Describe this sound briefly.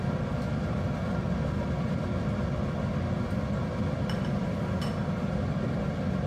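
Large stockpot of chicken broth boiling on an electric cooktop: a steady low rumble with scattered small pops.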